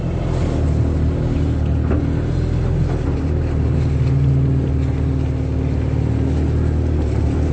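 Kato crawler excavator's diesel engine running steadily under working load, with a low, even hum that gets a little louder about halfway through.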